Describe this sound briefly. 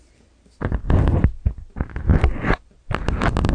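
Plastic syringes with needles worked close against the foam windscreens of a recorder's microphones.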